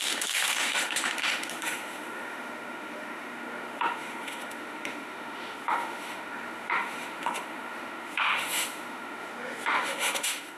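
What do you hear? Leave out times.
Cutlery and dishes clinking: a string of sharp taps and clinks of utensils against plates and bowls.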